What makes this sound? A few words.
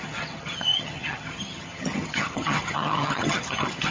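dog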